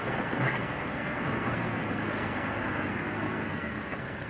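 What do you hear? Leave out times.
New Holland backhoe loader's diesel engine running steadily as the machine works.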